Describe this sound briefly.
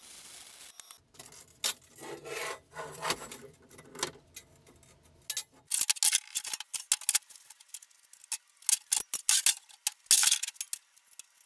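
Steel fabrication sounds.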